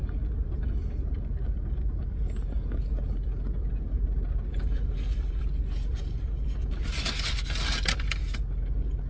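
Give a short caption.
Steady low rumble inside a car cabin while two people chew sandwiches.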